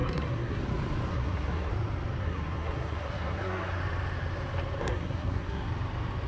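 Honda XR150 single-cylinder motorbike riding through city traffic: a steady low engine rumble mixed with wind buffeting on the microphone. Brief clicks come near the start and about five seconds in.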